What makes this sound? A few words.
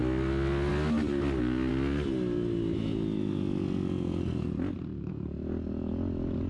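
motorcycle engine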